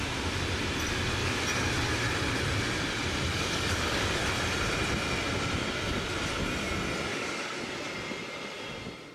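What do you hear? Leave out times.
Container flat wagons of a long intermodal freight train rolling past on electrified track, a steady loud rumble and clatter of wheels on rail.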